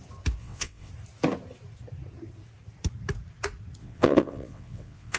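Raw chestnuts being handled, knocking on wood and plastic: about ten sharp knocks and clicks, unevenly spaced and some in quick pairs.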